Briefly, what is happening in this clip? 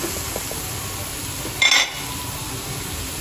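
Metal spatula clinking against a stainless steel wok while chicken sautés.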